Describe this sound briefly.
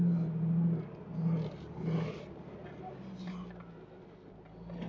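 Jeep engine running as it drives a rough dirt trail, its note gliding up and down with the throttle a few times and holding steady in long stretches, with scattered knocks and rattles.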